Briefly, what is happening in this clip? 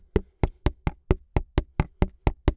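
A knife point stabbing a tabletop between the fingers of a spread gloved hand, the knife game: sharp single knocks that start slow and speed up steadily into a rapid rattle.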